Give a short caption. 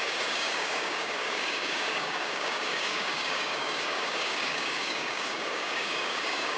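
Intermodal freight train's double-stack well cars and trailer flatcars rolling past: a steady rumble and rattle of steel wheels on the rails, with a faint, wavering high squeal of wheels against rail.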